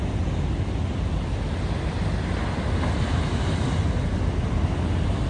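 Sea surf breaking and washing up a sandy beach, swelling about halfway through, with wind rumbling on the microphone.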